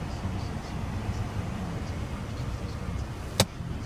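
Steady low rumble inside a stationary car's cabin, with a single sharp click about three and a half seconds in.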